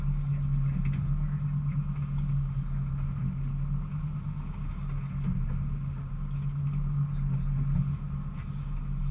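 Steady low drone of the fishing boat's engine running under way, with no change in pitch.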